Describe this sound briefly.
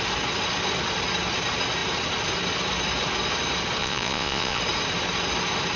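Metal lathe running at high spindle speed, spinning an aluminium piston while an abrasive pad polishes the crown.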